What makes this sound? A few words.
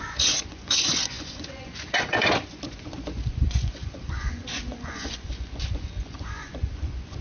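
ratchet wrench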